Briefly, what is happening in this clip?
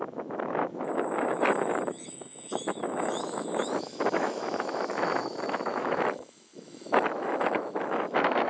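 Heavy wind buffeting the microphone in gusts.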